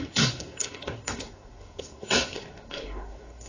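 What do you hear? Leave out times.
Plastic K'nex rods and connectors clicking as they are snapped together and knocked against a wooden tabletop: irregular sharp clicks and clacks, about a dozen louder ones spread through.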